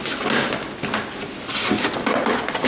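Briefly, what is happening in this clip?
Old paper air filter element scraping and rustling against the plastic airbox as it is worked up and out, with scattered light clicks of plastic.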